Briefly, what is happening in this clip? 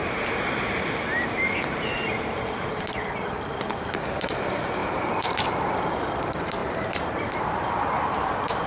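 Open wood fire crackling.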